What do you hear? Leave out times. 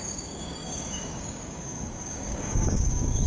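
London Underground train pulling into the platform: a rumble that grows louder as the cars come past.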